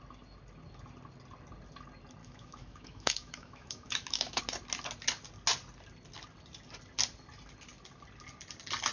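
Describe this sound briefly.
Water dripping and splashing on wet floor tiles: scattered sharp drips and splashes.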